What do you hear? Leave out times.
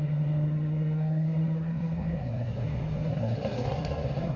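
Ford Mustang GT's 5.0 Coyote V8 with a resonator- and cat-deleted exhaust, pulling hard with a loud, steady exhaust note.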